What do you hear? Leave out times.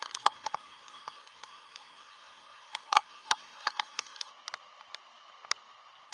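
Steady rain hiss.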